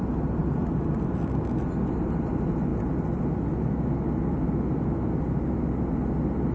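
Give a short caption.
Jet airliner's engines and airflow heard from inside the passenger cabin in flight: a loud, steady, deep rushing noise with a faint constant whine above it.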